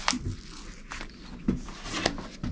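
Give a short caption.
Scattered light knocks, clicks and rustles of hands working on a bicycle's handlebars and parts in a small room, coming irregularly.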